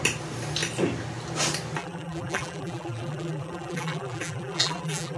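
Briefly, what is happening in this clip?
Close-up eating sounds: chewing and slurping of noodles and chicken wings, with scattered clicks of chopsticks and a fork on the plate, over a steady low hum.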